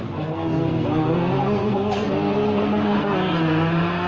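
Fiat 126p with a swapped-in 903 cc four-cylinder engine driven hard on a rally stage, its engine note rising and falling as it approaches.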